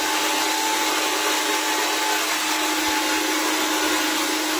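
Handheld hair dryer running steadily while blow-drying hair: a constant rush of air with a steady motor hum under it.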